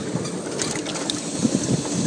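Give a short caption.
Small go-kart engine running close by at a steady speed, fading as the kart drives off.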